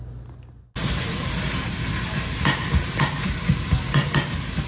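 Sliced sweet onion and green onions sizzling steadily as they fry in a stainless steel pot. A metal spoon stirs them and clicks sharply against the pot several times. The sizzle starts abruptly about a second in, after near silence.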